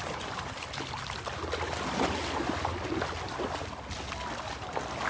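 Calm, shallow Gulf of Mexico seawater lapping and sloshing lightly, a soft rushing with many small splashes, a little louder near the end.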